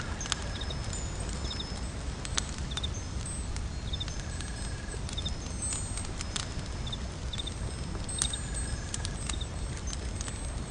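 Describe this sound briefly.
Layered fantasy ambience soundscape: a steady low rumble under scattered high, chime-like tinkles and light clicks.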